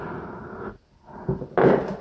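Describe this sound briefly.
A person's quiet breathing and small movement noises.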